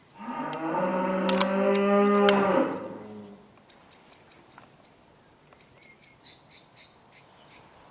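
A cow mooing: one long, low call lasting about three seconds, with two sharp clicks during it. After it, faint high-pitched chirping in quick pulses, several a second.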